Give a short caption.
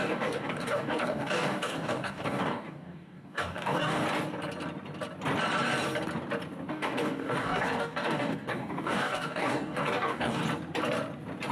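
Hydraulic rock breaker on a Cat excavator hammering a boulder.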